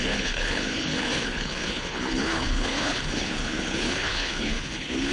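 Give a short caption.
Dirt bike engine heard from the rider's own bike, revving up and down through the gears in repeated rising sweeps on a trail ride.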